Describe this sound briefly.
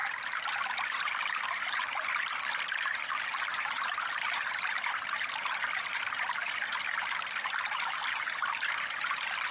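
A gentle stream trickling steadily, a constant even wash of running water with fine splashing.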